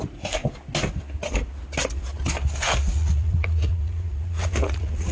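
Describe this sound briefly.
Footsteps in slippers on a wooden floor, with knocks and rubbing from the handheld camera being carried.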